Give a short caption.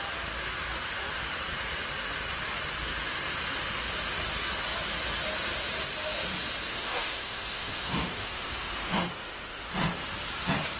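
Steam locomotive pulling away: a steady hiss of escaping steam.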